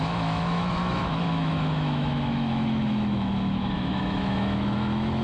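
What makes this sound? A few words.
race car engine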